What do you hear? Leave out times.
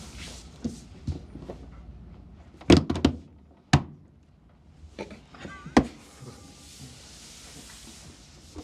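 Playing cards being turned over and set down on a wooden tabletop: a scatter of small taps and knocks.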